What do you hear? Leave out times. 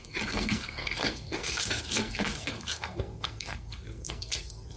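Close-miked chewing of crispy McDonald's McWings fried chicken.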